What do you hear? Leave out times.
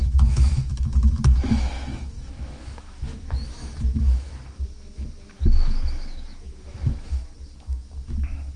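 Typing on a computer keyboard: a quick, irregular run of keystrokes with pauses, plus a few mouse clicks.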